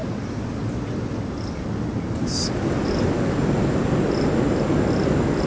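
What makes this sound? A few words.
insect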